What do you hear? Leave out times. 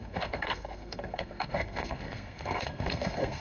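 Irregular small clicks and knocks of hard plastic as hands fit the wiring plug into the back of a Mini rev counter pod behind the steering column.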